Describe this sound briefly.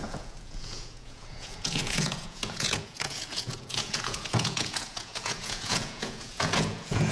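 Clear plastic wrapping rustling and crinkling in a continuous irregular crackle as it is pulled off and pushed around a carpeted storage box.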